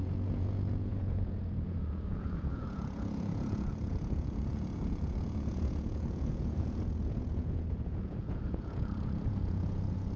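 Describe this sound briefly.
Briggs & Stratton LO206 four-stroke single-cylinder kart engine running hard at racing speed, heard on board.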